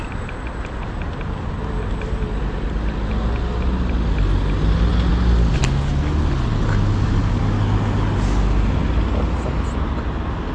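Road traffic heard from a moving electric scooter. A car drives past close by, loudest about halfway through, its engine note rising and falling. Under it runs a low rumble of wind on the microphone.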